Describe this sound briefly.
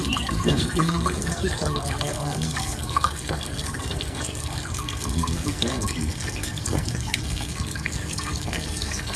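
Water trickling and dripping in a stone garden fountain, falling into its basin in a steady patter.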